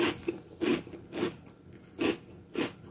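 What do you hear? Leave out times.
A mouthful of Boo Berry cereal in milk being chewed.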